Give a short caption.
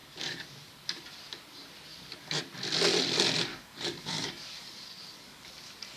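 A plastic Lego car being handled and moved about on a wooden tabletop.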